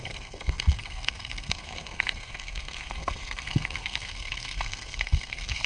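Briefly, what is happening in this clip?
Underwater sound picked up by a camera in its waterproof housing: a steady watery hiss scattered with sharp clicks and crackles.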